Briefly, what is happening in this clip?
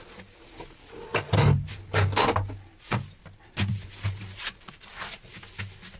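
Cloth rubbing and wiping over a glass-top gas stove and stone counter, in short scrubbing spells, with scattered knocks and clatters of things being handled.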